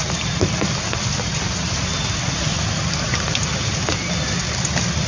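Steady outdoor background hiss with a low hum underneath, broken by a few scattered sharp ticks, the loudest just under half a second in.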